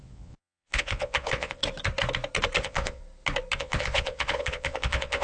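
Rapid typing on a computer keyboard, quick keystroke clicks starting about a second in, with a brief pause about three seconds in, over a faint steady tone.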